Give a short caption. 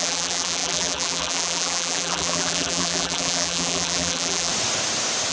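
Tall waterfall cascading down a rock face, heard close by as a steady, unbroken rush of falling water.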